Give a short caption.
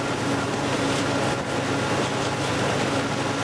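Kenya Railways diesel locomotive running under load as it hauls a long train, heard close up from alongside its body: a steady engine drone under a constant rush of running noise.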